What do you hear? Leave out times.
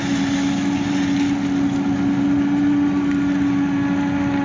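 A tractor and forage wagon driving over stubble.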